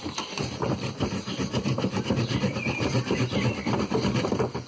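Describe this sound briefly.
Multitool saw blade cutting through a thin green tree branch by hand.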